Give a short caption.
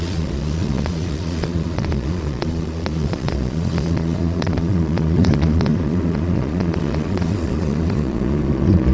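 Road noise heard from inside a moving car: a steady low rumble of engine and tyres, with a few light knocks.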